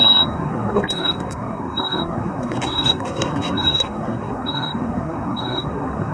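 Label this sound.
heart monitor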